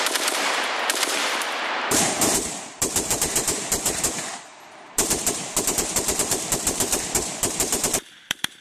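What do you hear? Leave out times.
Semi-automatic Browning 1919A4 belt-fed gun in 7.62 mm NATO, fired rapidly with a hand crank (crankfire device), in long strings of quick shots broken by short pauses.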